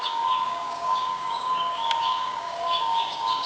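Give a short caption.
Small birds chirping and twittering in short, repeated bursts, faint. A thin steady high tone sounds underneath.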